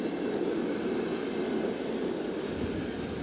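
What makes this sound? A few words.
freight train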